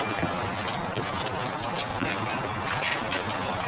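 A basketball bouncing on an outdoor concrete court: a few sharp knocks about a second apart, the loudest about two seconds in, over a steady outdoor hiss.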